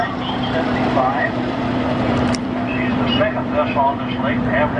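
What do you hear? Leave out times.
Boat engine running with a steady low hum.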